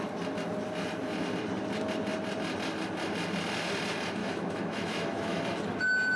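Steady running noise of a passenger train heard from inside the carriage, the wheels rumbling over the rails. Near the end a louder, bright ringing tone suddenly sets in over it.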